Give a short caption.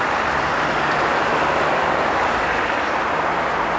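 Road traffic passing.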